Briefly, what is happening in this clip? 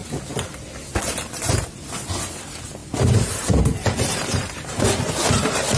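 Rustling and scattered soft knocks from a black fabric carry bag being handled. It is lifted out of a cardboard box, set down on a table and opened.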